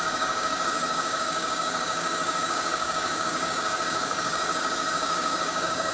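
Steady helicopter engine and rotor noise from aboard the filming aircraft: a constant hiss with an even, high turbine whine.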